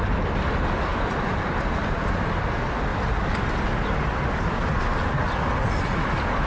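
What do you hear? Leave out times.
Road traffic passing on the adjacent road, heard as a continuous noise over a steady low rumble of wind on the microphone of a moving bicycle.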